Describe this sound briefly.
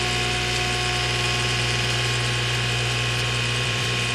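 Skid-steer and compact loader engines running steadily while a hydraulic hopper broom sweeps debris.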